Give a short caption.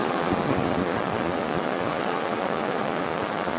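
Ocean surf breaking and washing up a sandy beach: a continuous rushing hiss of waves.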